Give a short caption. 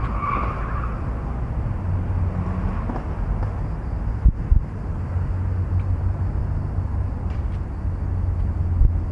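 Steady low rumble of wind buffeting the microphone mixed with nearby street traffic.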